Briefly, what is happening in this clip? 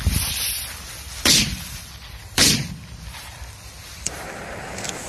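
Small aerial firework (a 'beetle' type) shooting up from the ground.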